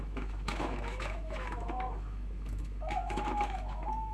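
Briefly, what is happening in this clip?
Clicks and crinkles from a clear plastic food tub as green beans are picked out and dropped into a pot of broth.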